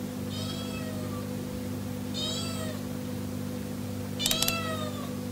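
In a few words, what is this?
cat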